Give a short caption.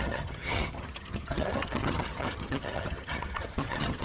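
Mountain bike clattering over a rough trail, with irregular sharp knocks and rattles from the bike hitting roots and rocks. The rider is breathing hard.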